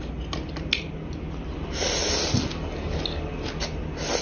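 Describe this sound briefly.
Eating a bowl of noodle soup with chopsticks: scattered clicks of chopsticks against a ceramic bowl, and noodles slurped in short bursts, over a steady low hum.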